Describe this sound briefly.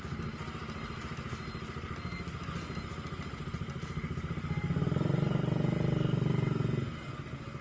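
Bajaj Dominar 400's single-cylinder engine running under way.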